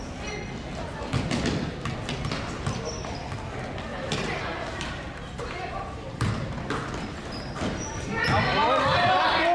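A basketball bouncing on a gym's hardwood floor, with sneakers squeaking and players' and spectators' voices echoing in the large hall. The voices rise to a loud shout near the end.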